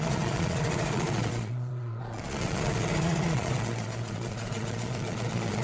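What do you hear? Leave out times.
Industrial sewing machine stitching a seam on an upholstery cover in long runs, speeding up and slowing down.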